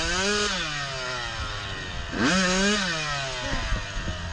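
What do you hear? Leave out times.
85cc two-stroke dirt bike engine being ridden hard, revving up and down over and over.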